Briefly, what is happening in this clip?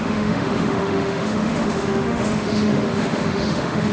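Steady low background hum, with a few faint high chirps scattered through it.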